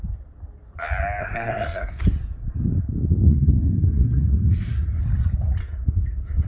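A sea lion gives one wavering, bleating call lasting about a second, some a second in. A louder low rumbling noise follows for several seconds.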